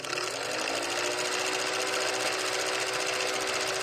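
Old film projector running: a fast, steady mechanical clatter with a motor hum that rises in pitch over the first second as it comes up to speed, then holds steady.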